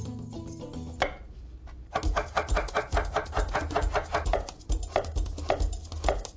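Chef's knife slicing a carrot on a wooden cutting board: a quick, even run of blade knocks on the board, about six a second, then slower, heavier single cuts near the end.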